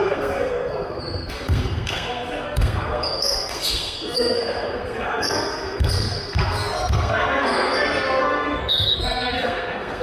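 Irregular thumps of a volleyball on the hardwood gym floor, about eight in all, with short high squeaks of sneakers on the court and players' voices echoing in the large hall.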